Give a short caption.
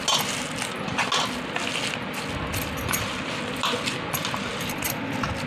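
Hand kneading minced chicken in a stainless steel bowl.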